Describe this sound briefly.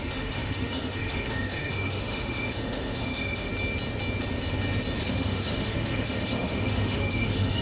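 Freight train led by a GE Dash 9-40CW diesel locomotive approaching and passing with a steady low rumble.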